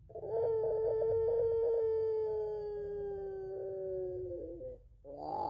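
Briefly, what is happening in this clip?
Puter pelung (domestic ringneck dove) cooing. A wavering call and a short note come first.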